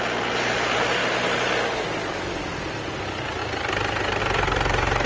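Mahindra 575 DI tractor's diesel engine working hard pulling a loaded trolley through soft ground. About three and a half seconds in it becomes louder and deeper, with a fast, even diesel clatter.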